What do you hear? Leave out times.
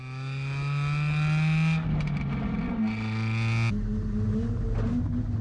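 Car engine revved hard.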